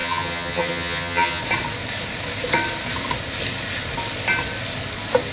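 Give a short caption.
Beef tripe and meat sizzling as they are sautéed with onion, garlic and ginger in a stainless steel pot, stirred with a wooden spatula.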